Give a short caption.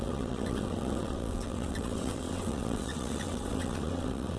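Hydraulic excavator's diesel engine running steadily, a constant low drone heard from inside the operator's cab.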